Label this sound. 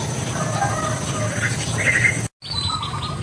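birds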